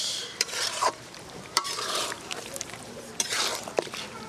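Metal spatula stirring and scraping beef curry in a metal karahi, the meat and spice paste sizzling as it fries down. There are a few sharp clinks of the spatula against the pan.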